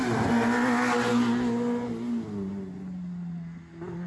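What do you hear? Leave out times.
Rally car engines under hard acceleration, the revs climbing and dropping over and over with gear changes, in several separate stretches with abrupt cuts between them.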